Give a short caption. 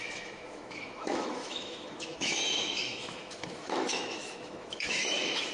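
Tennis rally on an indoor hard court.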